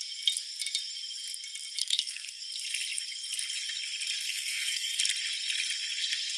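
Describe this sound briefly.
Water poured in a thin stream from a metal flask into a non-stick frying pan, splashing and trickling.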